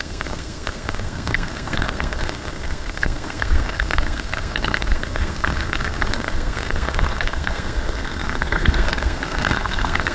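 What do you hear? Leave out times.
Snowboard sliding through snow close to the camera.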